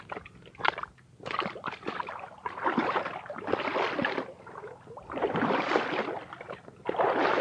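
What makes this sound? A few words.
water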